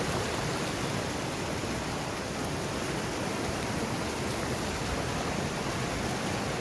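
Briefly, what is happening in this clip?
Rushing water of a rocky mountain stream tumbling over boulders and rapids, a steady unbroken rush.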